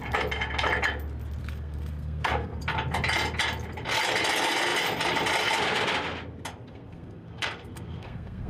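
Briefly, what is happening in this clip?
Irregular metal clanks, knocks and scraping from work on a steel equipment trailer carrying a Bobcat 430 mini excavator, over a steady engine hum.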